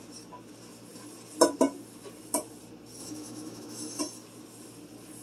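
Four light knocks of an enamelled Dutch oven being handled at a stainless steel sink. Two come close together about one and a half seconds in, one about two and a half seconds in, and one about four seconds in.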